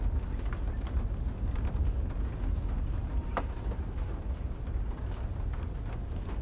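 Insects chirping in short repeated trills over a low steady background hum, with one faint click about three and a half seconds in.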